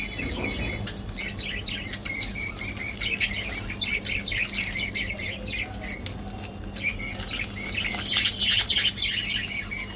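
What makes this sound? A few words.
bird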